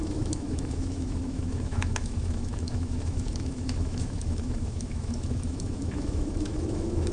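Winter fireside ambience: a wood fire crackling with scattered sharp pops over a steady low rumble of wind, with a wavering howl that dips in pitch and rises again near the end.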